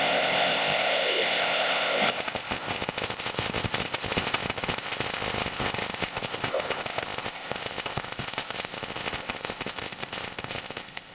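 Small Category 1 fireworks fountains burning with a steady rushing hiss. From about two seconds in, dense crackling takes over, and it thins out and quietens near the end.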